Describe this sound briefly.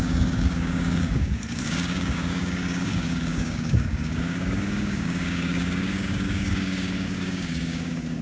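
Moki S180 five-cylinder radial engine of a large RC F4U Corsair running at low taxi throttle, its pitch swelling and dipping a little with small throttle changes.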